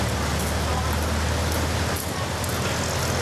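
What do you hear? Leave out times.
Ride-on 15-inch-gauge locomotive running past with its engine droning, pulling its cars, and the steel wheels clicking on the track.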